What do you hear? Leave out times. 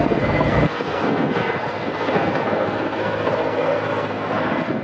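Helicopter rotor and engine noise from a firefighting helicopter.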